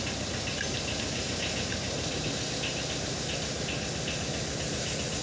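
Steady low mechanical running hum, with faint light ticks scattered through it.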